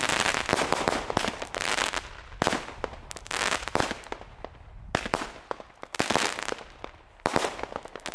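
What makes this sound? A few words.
fireworks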